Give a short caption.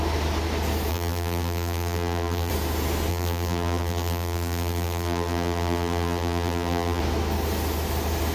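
Sawmill machinery running steadily with a loud deep hum and a steady whine, while the log is set on the carriage rather than being cut.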